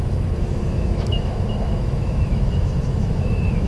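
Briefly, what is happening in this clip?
Creekside ambience: small birds chirping in short repeated calls, over a steady low rumble.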